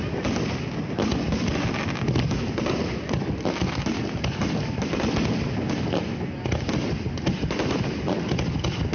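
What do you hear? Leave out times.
Fireworks display: a dense, unbroken run of rapid, overlapping bangs and crackles.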